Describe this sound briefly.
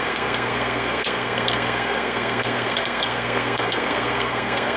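Scattered light clicks and taps of small parts being handled during fan repair work.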